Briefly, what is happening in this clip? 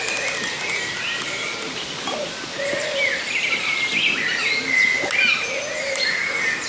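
Birds singing and calling in woodland by a lake.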